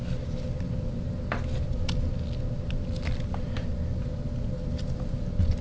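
A hand rustling and scratching through moist worm-bin bedding of castings and shredded cardboard, giving scattered soft crackles and clicks, over a steady low rumble and hum.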